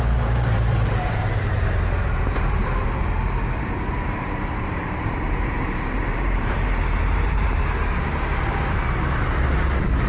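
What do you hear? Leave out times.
Diesel engine of a loaded Hino FM1J truck running as it comes closer, its low rumble growing louder.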